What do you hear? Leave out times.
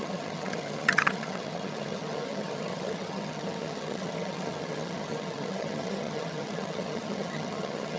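Steady mechanical hum in a small room.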